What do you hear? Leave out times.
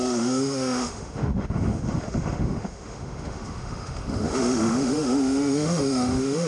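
Dirt bike engine being ridden hard, revving up and easing off again and again as the rider works the throttle and gears.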